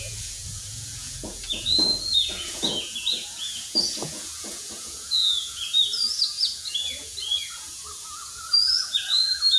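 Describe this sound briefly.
Birds chirping in quick runs of short high calls, again and again, with a few slower rising-and-falling whistles and scattered light knocks.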